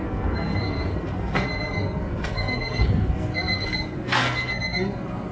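Timer alarm beeping, one high beep about every second, signalling that the baking time is up. About four seconds in the oven door clacks open.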